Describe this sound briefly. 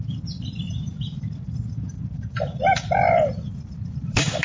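Spotted doves cooing, a phrase of two short notes and a longer falling note repeated, over a steady low rumble.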